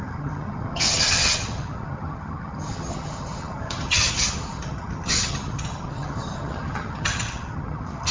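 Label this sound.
spray paint can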